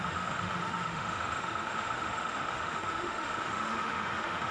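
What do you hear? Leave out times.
Heavy diesel engine idling steadily, with a steady high whine over the engine noise.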